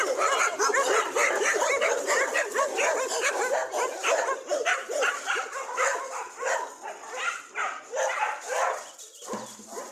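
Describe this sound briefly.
Many dogs barking and yipping almost without pause, the barks overlapping one another, with a few brief lulls.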